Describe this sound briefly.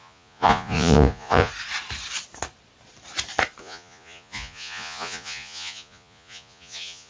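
Paper manuals and leaflets being handled and unfolded, with a cardboard box insert: scattered rustles and crinkles in short bursts.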